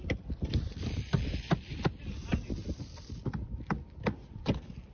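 Hand hammer driving roofing nails into asphalt shingles: a run of sharp, irregular knocks, about two a second.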